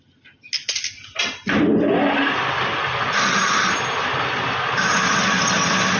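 A few light clicks, then a metal lathe switched on about one and a half seconds in: the motor and chuck spin up and run steadily, with a thin high whine as a boring bar works inside the bore of a bronze-coloured sleeve.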